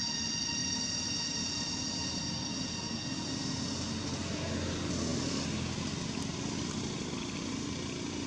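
Cicadas droning at dusk: a steady, loud high-pitched whine with several even overtones, over a low rumble.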